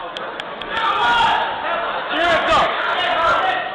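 Ringside spectators shouting and talking over one another, several voices overlapping, with a couple of brief clicks about half a second in.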